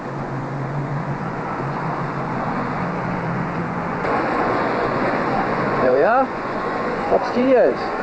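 Loud outdoor street ambience with traffic noise, heard through a camcorder microphone. A steady low drone runs under the noise and stops suddenly about halfway through. A voice calls out briefly about five and a half seconds in and again just at the end.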